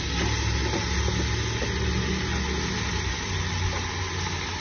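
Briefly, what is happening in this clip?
Chopped onion sizzling in hot oil in a stainless steel stockpot, with a wooden spoon stirring and scraping against the pot. Pieces of deer meat are spooned in to fry.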